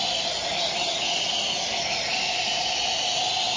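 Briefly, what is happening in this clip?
Self-service car wash foam lance spraying washing foam onto a car.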